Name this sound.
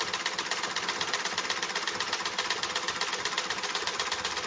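sewing machine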